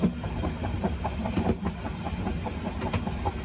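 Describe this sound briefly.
Carriage of a metre-gauge Harz narrow-gauge train running steadily on the rails: a continuous rumble with many small clicks and knocks from the wheels and running gear.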